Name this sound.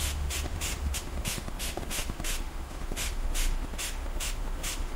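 spray bottle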